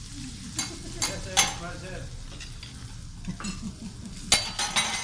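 Noodles and vegetables sizzling on a steel teppanyaki griddle, with sharp scrapes and clacks of a metal spatula on the hot plate: a few about a second in and a louder cluster from about four and a half seconds in.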